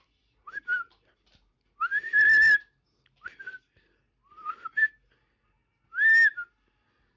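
A person whistling a run of five short whistles. Each slides up in pitch and then holds. The second and the last are the longest and loudest.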